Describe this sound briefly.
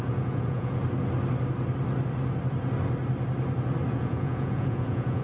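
John Deere 9870 STS combine's diesel engine running steadily at close range, a loud even drone.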